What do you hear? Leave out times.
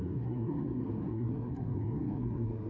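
Boeing 737 cabin noise on descent: a steady rumble of engine and airflow with a thin steady whine over it, unchanging throughout.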